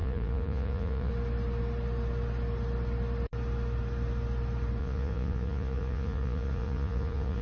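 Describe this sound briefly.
The Cummins QSB5.9 turbodiesel of a Tadano GR300XL-1 rough-terrain crane running steadily as the boom is worked, with a steady mid-pitched whine over the engine.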